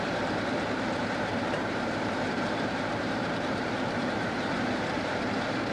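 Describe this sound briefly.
Class 47 diesel locomotive's Sulzer twelve-cylinder engine idling at a standstill, a steady drone that does not change.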